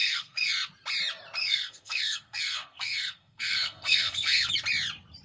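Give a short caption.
Rose-ringed parakeets giving rapid, rhythmic feeding or begging calls during formula feeding.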